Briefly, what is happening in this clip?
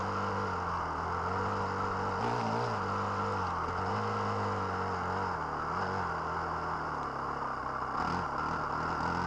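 A small off-road vehicle's engine running and revving up and down as it drives over rough grassy ground, with a few knocks from bumps.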